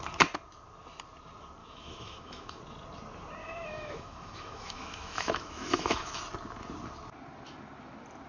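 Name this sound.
cat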